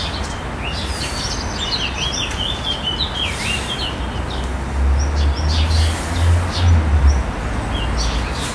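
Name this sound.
birds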